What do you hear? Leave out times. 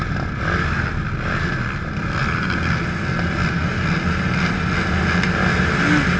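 Can-Am DS450 quad's single-cylinder four-stroke engine idling steadily, with other quads' engines idling around it.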